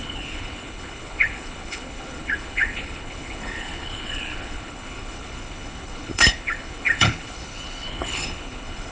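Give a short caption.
A heavy cleaver chopping down onto a thick wooden chopping block.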